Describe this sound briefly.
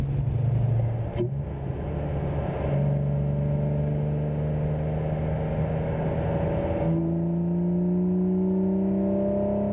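BMW E46 325xi's 2.5-litre M54 inline-six running through a Magnaflow muffler and K&N intake, accelerating through the gears.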